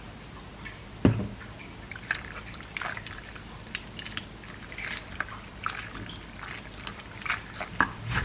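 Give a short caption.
Kitchen handling of soaked wakame seaweed: water dripping and being squeezed out of it, and a knife cutting it on a wooden board, heard as scattered clicks and short wet bursts.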